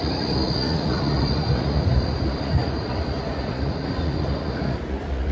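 Bombardier Flexity tram running alongside the platform with a low rumble and a steady high whine that cuts off about four and a half seconds in, with two short thumps in the middle.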